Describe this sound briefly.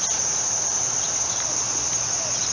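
Insects trilling steadily at a high pitch.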